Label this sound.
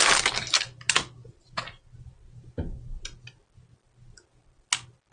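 card pack wrapper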